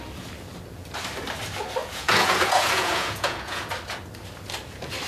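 Oven door opened and an aluminium foil roasting pan slid onto the metal oven rack: a few faint clicks, then a short clatter and scrape about two seconds in, followed by light knocks.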